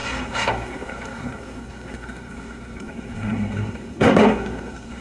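Kitchen sounds while seasoning noodles in a pan: mostly quiet, with a brief soft rustle near the start and a short, sharp double clatter of kitchenware about four seconds in.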